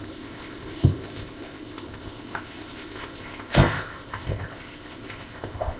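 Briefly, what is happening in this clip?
Kitchen cooking sounds: a steady hiss under scattered clinks and knocks of bowls, pots and utensils, a few of them sharper and louder.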